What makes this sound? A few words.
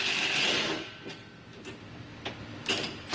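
power tool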